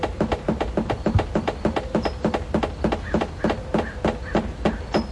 Soundscapes > Nature
Roof drip morning ambience synchronized 07/04/2022
Roof drip morning ambience synchronized
field-recordings, water-drops, Sounds-drip